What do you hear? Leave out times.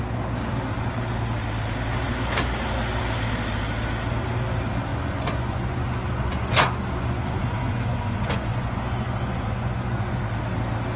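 CAT 312B excavator's diesel engine running steadily under load as it digs soil and swings to load a dump truck, with its note rising a little at times.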